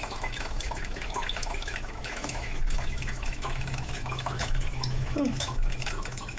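Brewed coffee dripping from a stainless steel pour-over filter cone into a mug, with a few small sharp clicks as the metal filter is handled.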